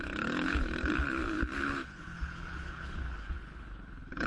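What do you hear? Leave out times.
Suzuki motocross bike engine revving up and down as it is ridden over a dirt track.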